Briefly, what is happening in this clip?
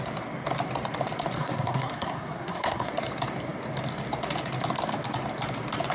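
Typing on the 15-inch MacBook Air M2's scissor-switch Magic Keyboard: a fast, continuous run of light key clicks, a few strokes sharper than the rest.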